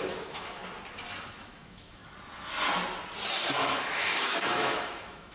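Saxophone quartet (soprano, alto, tenor and baritone) playing unpitched air tones, breath rushing through the instruments with no clear notes, an extended technique. A few soft clicks come first, then the air noise swells up twice in the second half and fades away.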